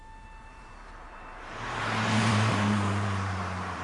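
A car passing by: a rush of engine and tyre noise with a low engine hum that swells through the middle and fades away toward the end.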